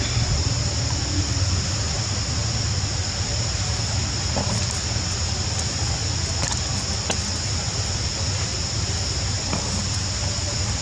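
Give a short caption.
Steady chorus of insects, a continuous high-pitched drone held on two pitches, over a low rumble.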